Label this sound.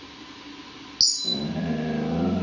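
dog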